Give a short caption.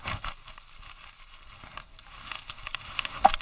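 Skis sliding and scraping over packed snow.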